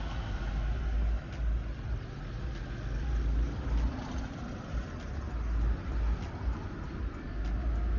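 Roadside traffic: motor vehicles running and passing, over a heavy, uneven low rumble.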